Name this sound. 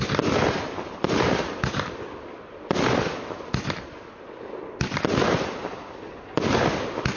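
firework cake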